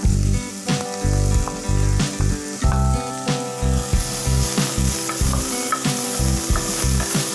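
Chopped onions sizzling as they fry in hot oil in a pressure cooker pot. A spatula stirs them, with repeated scrapes and taps against the pot.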